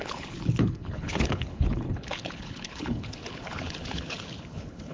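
A hooked trout splashing at the surface beside a plastic kayak, with irregular knocks and rubbing against the hull as the angler shifts and plays the fish. The loudest thumps come about a second and a half and one and a half seconds in.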